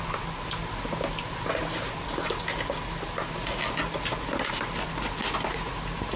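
Retort pouch of pork curry being squeezed out by hand: faint, scattered crinkles and soft ticks from the pouch, with a few sharper crackles about halfway through.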